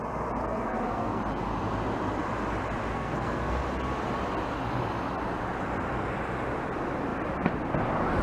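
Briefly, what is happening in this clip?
Electric trams running on street track.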